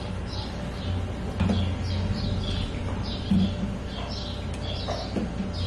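Small birds chirping over and over in the background over a steady low hum, with two brief knocks, about one and a half and three seconds in.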